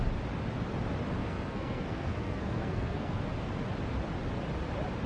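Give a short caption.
Reichenbach Falls: a loud, steady roar of falling water.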